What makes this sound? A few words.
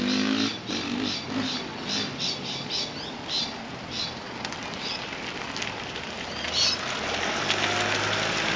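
car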